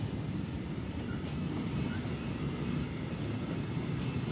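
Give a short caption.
A freight train's box wagons roll past over the rails with a steady rumble and wheel clatter that fades as the train draws away.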